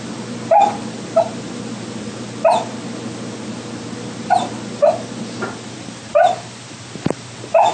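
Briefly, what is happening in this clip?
Sleeping puppy whimpering and yipping in her sleep.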